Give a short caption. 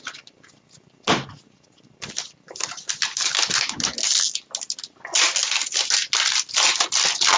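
A pack of Upper Deck hockey cards being crinkled and torn open by hand.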